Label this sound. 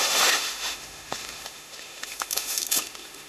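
cast net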